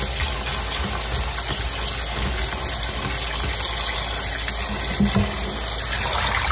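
Kitchen tap running in a steady stream into a colander of blackberries sitting in a bowl of water in a stainless steel sink, splashing as gloved hands swish the berries. Two brief knocks about five seconds in.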